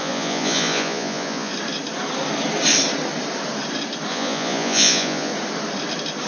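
Concept2 indoor rowing machine's air-resistance flywheel whirring steadily under hard rowing, with a short sharp hiss once per stroke, about every two seconds.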